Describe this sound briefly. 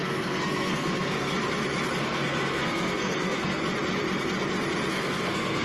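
Diesel locomotive engine running steadily as the locomotive rides a turning turntable.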